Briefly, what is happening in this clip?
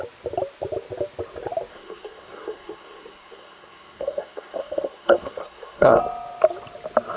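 Underwater sound picked up by a camera mounted on a speargun: scattered small clicks and crackles.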